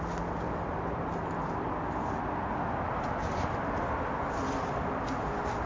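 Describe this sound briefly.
Steady outdoor roar of distant traffic.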